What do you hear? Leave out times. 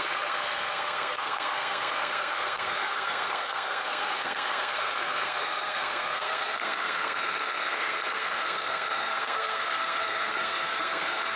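Steady rain falling on the water and the boat, with scattered small ticks of drops, over a faint steady mechanical hum.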